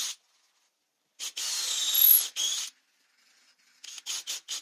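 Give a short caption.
18-volt cordless drill boring holes into a wooden board with a wood bit.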